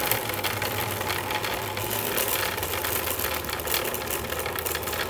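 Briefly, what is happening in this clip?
An engine running with a steady low hum whose pitch slowly drops.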